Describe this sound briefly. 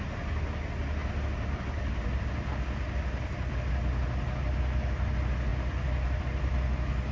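A vehicle engine running steadily with a low rumble.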